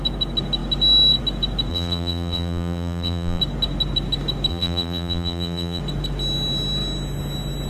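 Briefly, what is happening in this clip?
Woodpecker Endo Radar's built-in apex locator beeping as the file advances down the root canal.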